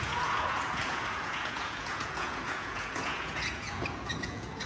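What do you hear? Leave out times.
Badminton rally: sharp racket-on-shuttlecock hits at irregular intervals, over background chatter in a large hall.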